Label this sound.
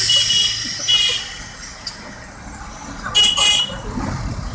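tram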